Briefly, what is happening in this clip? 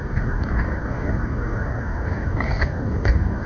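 Steady low outdoor rumble with a faint hum, broken by several brief crackling rustles as bald eagles shift about on their nest of sticks.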